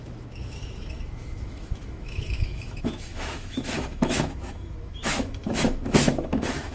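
Hard plastic sweet jars and their lids being handled on a wooden shelf: a run of irregular knocks, taps and rustles. Before that come two short high-pitched chirping calls from an animal.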